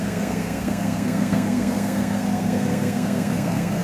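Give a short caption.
Steady low hum, unchanging throughout, with no other distinct events.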